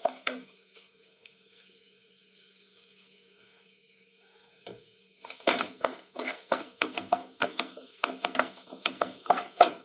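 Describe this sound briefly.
Spatula scraping and knocking against the pan as a thick masala paste is stirred and sautéed in oil, with a faint sizzle underneath.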